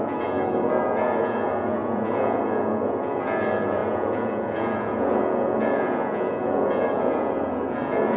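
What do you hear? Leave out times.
Full peal of the Domtoren's large swinging church bells, hand-rung and heard from inside the bell chamber: many bells striking in an overlapping, irregular rhythm.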